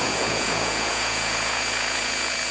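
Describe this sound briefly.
Electric RC helicopter, a stretched T-Rex 600 on 12S with 690 mm blades, heard in flight from a camera slung beneath it: a steady high-pitched whine over a broad rushing noise.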